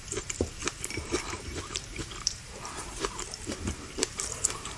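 A person chewing a mouthful of food, faint, with short soft mouth clicks scattered throughout.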